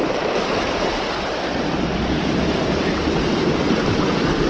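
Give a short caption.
Fast creek water rushing and tumbling over rocks in whitewater riffles: a steady, even rushing noise close by.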